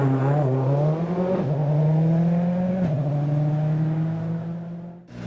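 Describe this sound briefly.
Ford Focus RS WRC rally car's turbocharged four-cylinder engine held at a steady raised idle.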